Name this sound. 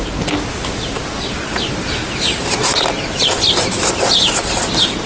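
bird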